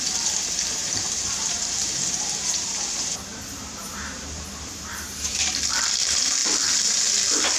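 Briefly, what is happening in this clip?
Chopped onions hitting hot oil in a kadai.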